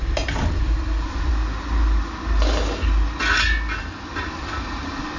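Aluminium cooking pot clanking against the metal pan support of a gas-cylinder burner: three knocks and scrapes, the last with a short metallic ring. A low rumble of camera handling underlies the first two-thirds.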